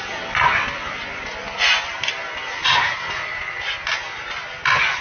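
Basketball bouncing on a concrete court: four separate sharp thuds, one to two seconds apart.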